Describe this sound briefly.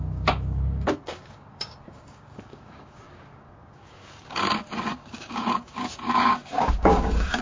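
Scattered metallic clinks, knocks and rubbing from parts and tools being handled while a pickup's shock absorber is changed.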